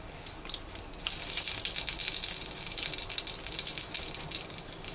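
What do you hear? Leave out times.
Whole spices, among them dried red chillies and bay leaf, sizzling and crackling in hot oil in a kadai for a tempering.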